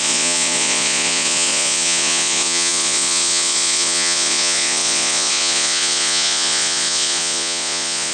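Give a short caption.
A CC 203 diesel-electric locomotive hauling a passenger train passes by, its diesel engine running under load.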